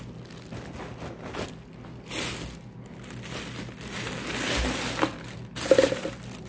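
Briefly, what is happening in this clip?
Irregular rustling and crinkling in several patches.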